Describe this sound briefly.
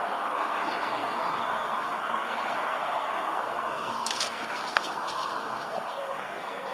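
Outdoor waterside ambience.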